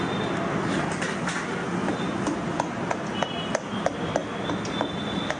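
Steady kitchen background noise with scattered sharp knocks and clinks, several half a second in places, and a faint high whine.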